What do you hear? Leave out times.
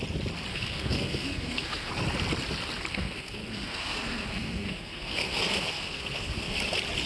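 Wind gusting on the microphone over small waves lapping at a lake's edge.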